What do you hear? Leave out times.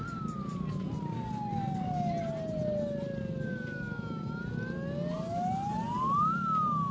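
Emergency-vehicle sirens on a slow wail.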